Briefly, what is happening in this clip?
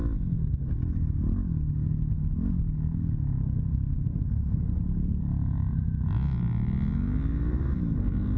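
Yamaha WR250R's single-cylinder four-stroke engine running on the move along a dirt trail, its pitch rising and falling as the throttle is worked.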